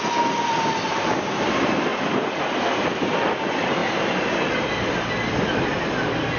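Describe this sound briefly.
A CrossCountry Voyager diesel multiple unit running past close by, its underfloor diesel engines loud under a slowly rising high whine.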